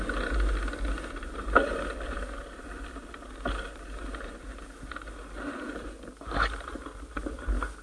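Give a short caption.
Mountain bike riding a dirt track: wind rumble on the camera microphone with tyre and frame rattle.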